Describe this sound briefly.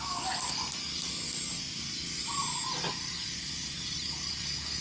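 Crickets chirring steadily.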